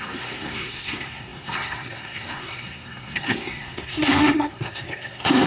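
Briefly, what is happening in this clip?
Water gushing from a cast-iron hand pump and splashing through a bird cage onto concrete.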